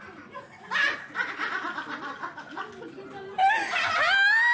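Laughter, with a short burst about a second in, breaking into a long high-pitched squeal that rises slightly in pitch over the last second or so.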